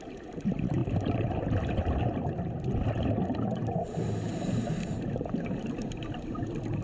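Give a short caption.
A scuba diver breathing through a regulator, heard underwater.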